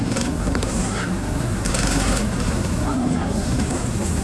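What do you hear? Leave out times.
Single-deck bus engine running steadily while the bus drives along, heard from inside the passenger saloon, with a steady low drone and scattered rattles.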